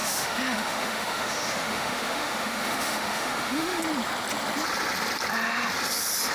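Mountain stream running over rocks: a steady rush of water, with a few short soft sounds from close by.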